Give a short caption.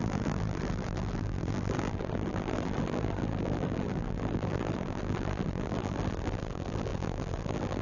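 Freefall wind rushing over a camera microphone in skydiving freefall.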